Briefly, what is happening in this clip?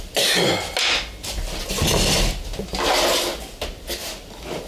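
Small oak blocks clacking and knocking against each other and a metal saw table as they are picked up, slid and stacked by hand, in an irregular clatter.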